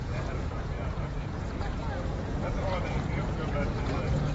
Ghost Coaster, Kemah, Texas - Ghost Coaster
*Binaural recording* Amusement park, waves, seagulls, a roller coaster run with no passengers, distant boat motoring out into the bay, chatters.
CA-14 omnis > DR100 MK2
Kemah, TX, USA, 16 September, 15:35